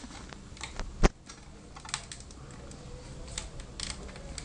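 Light, irregular plastic clicks and taps as hands work the wire connectors and plastic speaker housing inside an opened LED TV, with one sharp, loud click a little over a second in.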